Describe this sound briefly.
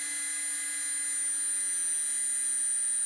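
Model jet turbine spinning with a steady whine during its cool-down cycle.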